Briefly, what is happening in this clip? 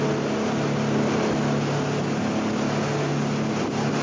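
Boat motor running with a steady drone and a slow regular pulsing.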